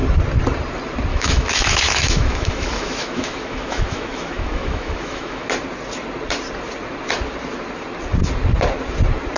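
A deck of tarot cards being shuffled by hand: a quick riffle of fast flicking about a second in, then a series of separate sharp card clicks as the deck is worked.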